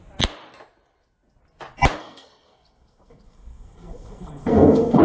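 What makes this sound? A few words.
pistol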